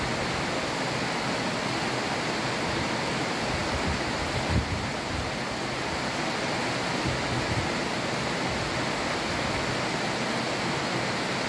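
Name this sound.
rain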